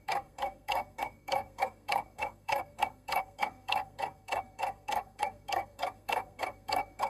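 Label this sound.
ticking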